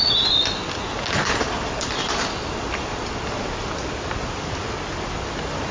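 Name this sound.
birds, clamp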